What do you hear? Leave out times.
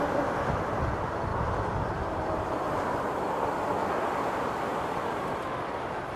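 Road traffic passing by from left to right.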